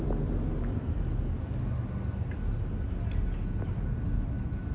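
Insects singing a steady, unbroken high-pitched trill over a low, even rumble, with a few faint clicks.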